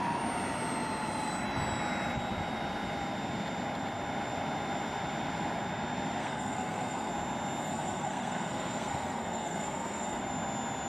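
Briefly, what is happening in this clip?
JetsMunt 140 model gas turbine in a radio-controlled jet whining steadily.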